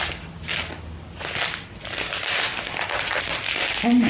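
Packaging crinkling and rustling in irregular bursts as a tightly wrapped parcel is worked open by hand.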